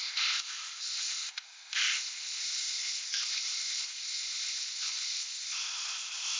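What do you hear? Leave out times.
A series of woodworking machines cutting wood in short edited clips: first a hollow-chisel mortiser plunging into a timber.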